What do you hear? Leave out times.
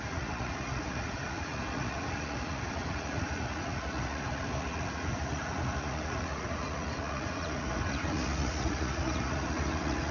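GEU-40 diesel-electric locomotive running as it hauls a passenger train slowly out of the station, a steady engine rumble with rail noise.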